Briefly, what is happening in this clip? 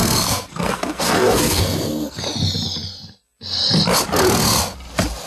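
Animal roars of the MGM logo, here over the logo with a crocodile in the ring.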